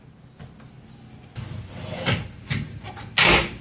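A plywood drawer sliding along its undermount slide runners into the cabinet, a short scrape about two seconds in followed by a small click, then shutting with a sharp knock near the end.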